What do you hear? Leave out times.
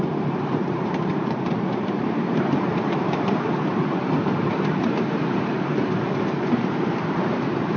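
Miniature ride-on railway train running steadily along its track, a continuous rumble of wheels on rails with a few sharp clicks.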